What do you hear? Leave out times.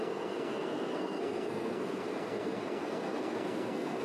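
R160A-1 subway train entering the station.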